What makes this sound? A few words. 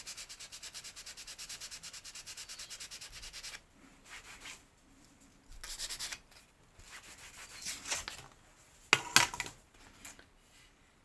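sandpaper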